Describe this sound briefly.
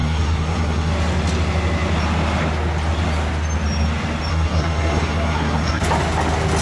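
Heavy diesel engines of a tipper dump truck and a Komatsu crawler bulldozer running steadily under work, with dirt and rock sliding out of the truck's raised tipper bed.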